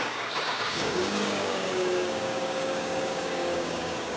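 A Nissan Quest's 3.5-litre V6 running steadily, now firing on all cylinders after the swapped coil connectors for cylinders one and three were put back in the right places.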